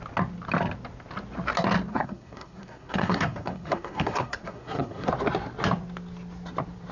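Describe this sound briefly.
Irregular knocks, clicks and clunks from a BMW E46 DSC hydraulic unit and its mounting bracket being handled and fitted into place in the engine bay, over a steady low hum.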